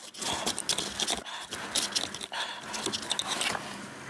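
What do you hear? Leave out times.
Heater hose fittings being worked off the heater core pipes at the firewall by hand, with irregular clicks, scrapes and rubbing of rubber and plastic on metal.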